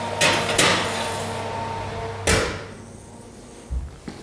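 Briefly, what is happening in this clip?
Stainless-steel range cooker being handled.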